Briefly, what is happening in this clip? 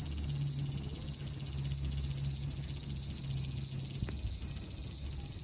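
Large brown cicada (aburazemi) singing: a loud, continuous high sizzle.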